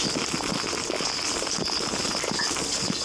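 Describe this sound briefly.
Dishwasher spray jets pelting water against plates, racks and tub, heard from inside the running machine: an irregular patter of splashes and drips over a steady watery hiss.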